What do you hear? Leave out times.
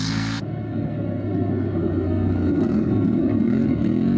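Can-Am Renegade 1000 quad's V-twin engine revving hard under racing load, its pitch rising and falling as the rider accelerates and backs off.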